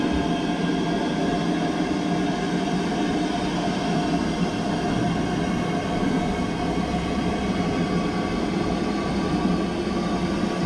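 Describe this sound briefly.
LNER B1 4-6-0 steam locomotive pulling a train of coaches slowly along the platform, a loud steady running noise.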